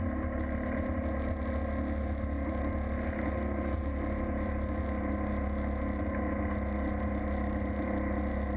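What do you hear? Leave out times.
Boat engine running at speed over open water.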